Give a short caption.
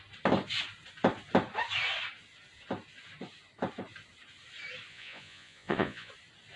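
A whiteboard being wiped with a hand-held duster: scrubbing swishes against the board, with a string of sharp knocks and taps as the board and duster bump.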